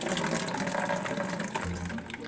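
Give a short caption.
Water pouring steadily from a pinched-shut plastic fish shipping bag into a plastic bucket, as the bag is drained and the fish is kept inside.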